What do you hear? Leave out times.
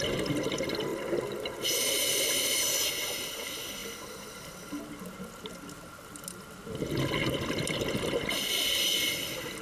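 Scuba diver breathing through a regulator underwater.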